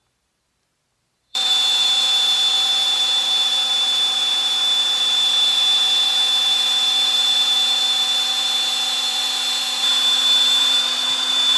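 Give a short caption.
CNC router spindle running and milling slots in a block of dense carob wood with an end mill.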